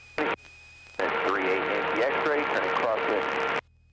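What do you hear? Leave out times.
Engine hum of a Cessna 177 Cardinal heard through the headset intercom.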